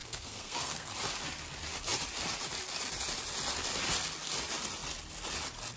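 Tissue paper being handled and pulled about inside a shoe box, rustling and crinkling in a continuous run of small crackles.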